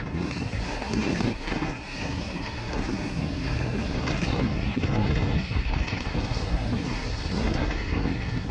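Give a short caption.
Wind buffeting the microphone and Maxxis tyres rolling fast over a dirt singletrack on a Yeti SB5 full-suspension mountain bike descending at speed, with frequent small knocks and rattles as the bike rides over bumps.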